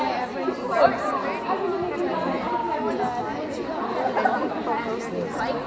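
Chatter of many overlapping voices from the people in a gymnasium during a volleyball game, with no clear words.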